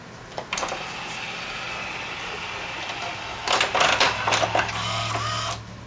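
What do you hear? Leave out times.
Pioneer CLD-3070 LaserDisc player's Alpha Turn auto-reverse mechanism at work: a small motor whirs as the laser pickup is carried around to the disc's other side.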